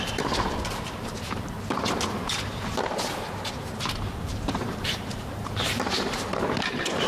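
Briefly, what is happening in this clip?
Tennis rally.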